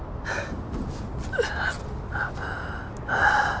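A man panting hard, about five or six heavy open-mouthed breaths in and out, out of breath from exertion. A shouted word starts right at the end.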